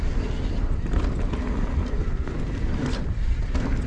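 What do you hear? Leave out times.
Wind rushing over a GoPro Hero 10's microphone while a Yeti SB160 mountain bike descends a dry, rocky dirt trail: knobby tyres rolling over dirt and stones, with frequent clicks and rattles from the bike as it runs over rocks and ruts.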